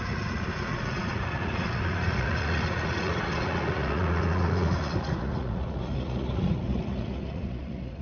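Vintage IFA H6 bus's six-cylinder diesel engine running as the bus drives past. It grows louder until about halfway through, then fades away as the bus moves off.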